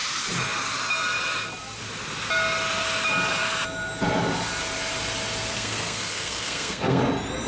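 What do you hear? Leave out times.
A 1920 Baldwin 0-6-0 steam switcher venting steam in a loud, steady hiss, with faint thin tones coming and going through it.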